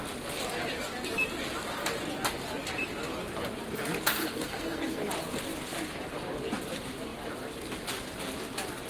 Berlin, Friedrichstr., bookstore - christmas bookstore
a year later...